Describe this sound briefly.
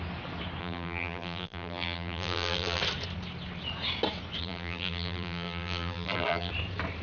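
Liquid boiling hard in a wide metal pan over a wood fire, with irregular pops and crackles over a steady low hum.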